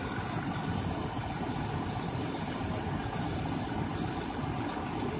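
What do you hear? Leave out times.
Fire engine's engine running steadily at the kerb, a low even drone with no change in speed.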